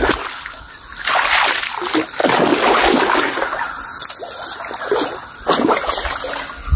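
Hooked barramundi thrashing at the water's surface, with irregular bursts of heavy splashing as it is played in close to the bank.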